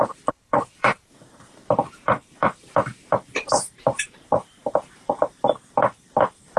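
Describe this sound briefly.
Pens and pencils tapping and knocking on paper over a tabletop as two hands draw at once.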